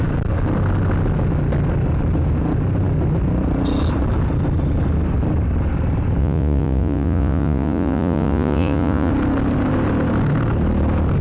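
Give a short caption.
Motorcycle engines running steadily at riding speed in traffic, loud throughout. Among them is a KTM Duke 390's single-cylinder engine breathing through a loud aftermarket Akrapovic exhaust, which the rider takes for a full system.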